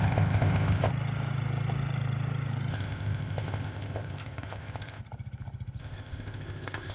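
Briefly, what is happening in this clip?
An engine running steadily.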